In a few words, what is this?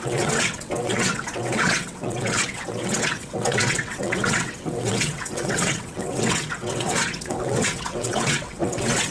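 washing machine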